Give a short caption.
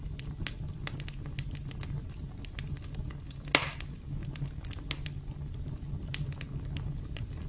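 Campfire crackling: a steady low rumble of burning wood with many small crackles throughout, and three louder pops spread through it.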